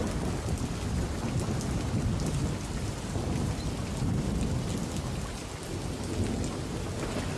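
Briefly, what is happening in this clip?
Thunderstorm: steady rain with thunder.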